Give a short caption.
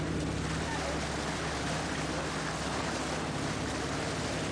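Sea water rushing and splashing along the hull of a moving boat, a steady loud wash, with the low even hum of the boat's engine underneath.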